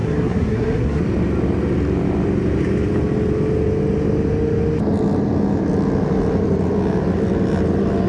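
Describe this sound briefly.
Motorcycle engines running during a group ride: the sportbike's engine holds a steady cruise with its pitch slowly drifting up and down.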